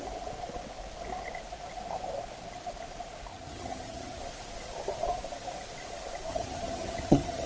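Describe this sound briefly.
Muffled underwater river ambience heard through an action camera's waterproof housing: a steady water hiss and hum.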